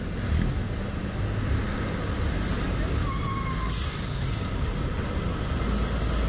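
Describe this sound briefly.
City street noise heard from a moving bicycle: steady low rumble of traffic and wind.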